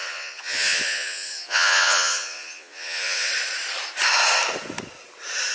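A man breathing hard close to the microphone, out of breath from climbing a hill: a loud breath about every two seconds with softer ones in between.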